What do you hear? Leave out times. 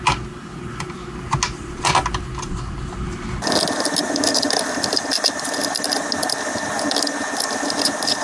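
Small metal screws and a nut clicking and tapping as a 3D-printed bed pull is fastened by hand to a 3D printer's metal bed plate.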